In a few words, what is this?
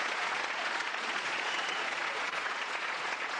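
audience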